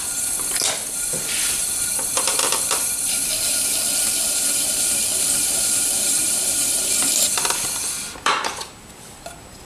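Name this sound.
potter's wheel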